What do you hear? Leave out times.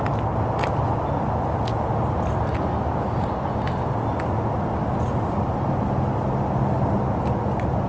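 Diesel locomotives of an approaching train heard from afar: a steady low rumble under an even hiss, with a few faint clicks.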